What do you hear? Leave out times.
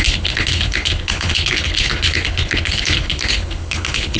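Continuous fast typing on a Hiney TKL One mechanical keyboard with an aluminium plate, lubed Cherry MX Black linear switches and GMK keycaps: a dense run of keystrokes.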